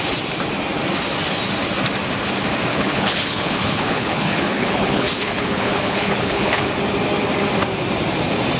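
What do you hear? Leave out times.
Semi-automatic toilet-roll packing and sealing machine running with a steady mechanical noise.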